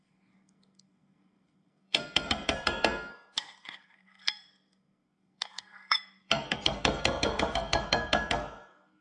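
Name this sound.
spoon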